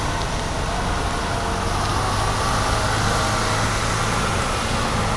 Suffex Green Ln NW, Atlanta, GA, USA - Recording at a Neighborhood Picnic Table
This recording features sounds from my street as heard from a neighborhood picnic table. The table itself is located in a woodsy area central to multiple sets of apartments. I've recorded here before, but I never quite realized how many different sounds occur in my own neighborhood. This recording was done with my new Tascam Dr-100mkiii and a dead cat wind muff.
Georgia, United States, 24 December 2019